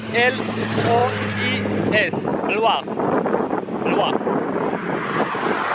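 Wind buffeting the microphone, with a low steady motor hum underneath that stops about two seconds in.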